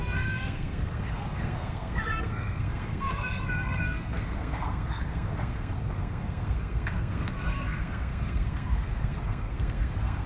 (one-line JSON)
{"title": "Zhongshan Park, 羅東鎮集祥里 - in the Park", "date": "2014-07-27 17:00:00", "description": "In the park, Children's play area, Traffic Sound", "latitude": "24.68", "longitude": "121.77", "altitude": "12", "timezone": "Asia/Taipei"}